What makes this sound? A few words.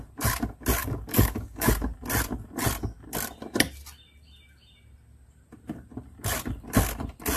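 ratchet wrench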